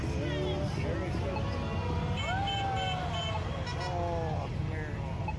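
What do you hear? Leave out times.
Decorated parade cars driving slowly past with a steady low engine rumble, and car horns tooting briefly several times. Spectators' voices can be heard around them.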